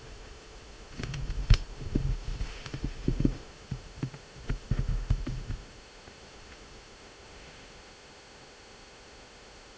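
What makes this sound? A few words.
computer keyboard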